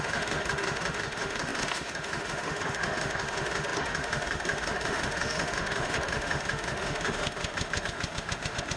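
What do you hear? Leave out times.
Deutz D15's air-cooled single-cylinder diesel engine running under load while pulling a plough, with an even, regular beat of firing pulses.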